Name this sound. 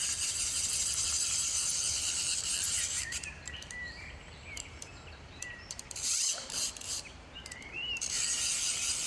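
fishing reel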